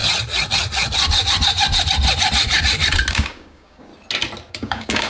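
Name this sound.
hacksaw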